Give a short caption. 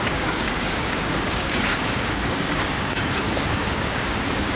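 Wooden chopsticks clicking and tapping against a small metal frying pan while eating: a few short, sharp clicks over a quiet, steady hiss.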